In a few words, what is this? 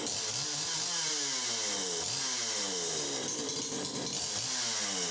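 chainsaw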